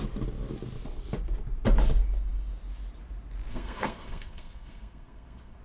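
Hard plastic card case handled on a desk, with a few knocks and clicks. The loudest knock comes about two seconds in and another about four seconds in, with light rustling between.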